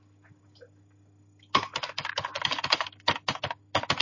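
Rapid typing on a computer keyboard, a quick irregular run of key clicks that starts about two seconds in, after a near-silent start with a faint low hum.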